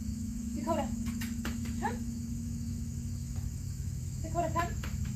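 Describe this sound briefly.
A steady high-pitched insect chorus over a low steady hum.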